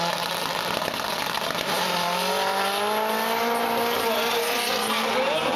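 A Lotus Elise and an Alfa Romeo launching side by side off a drag strip start line at full throttle: a rough, crackly launch noise for about two seconds, then a steadily rising engine note as they pull away down the strip.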